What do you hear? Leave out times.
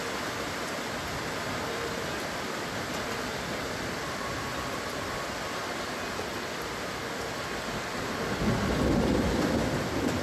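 Steady rain with rolling thunder.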